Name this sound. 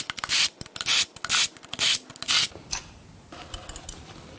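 ratchet wrench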